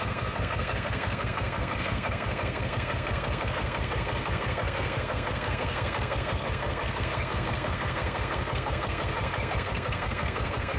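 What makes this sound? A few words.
diesel engine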